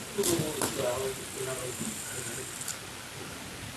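Two quick clicks about half a second apart, from fingers flicking and handling a plastic fidget spinner, then near silence with a faint murmur of voice.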